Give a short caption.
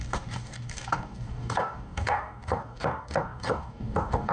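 Santoku knife chopping garlic on a cutting board.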